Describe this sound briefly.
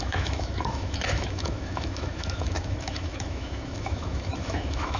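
An Irish wolfhound gnawing on a chew held between its paws: faint, scattered clicks and crunches over a low hum.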